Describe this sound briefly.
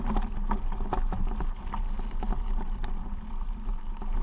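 Steady rubbing and handling noise from a body-worn camera moving along a stony mountain track, with irregular knocks throughout.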